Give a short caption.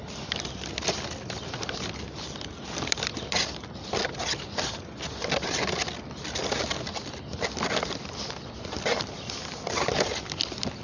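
Handling noise from a phone's microphone rubbing and scraping against clothing: a continuous crackly rustle broken by irregular louder scuffs.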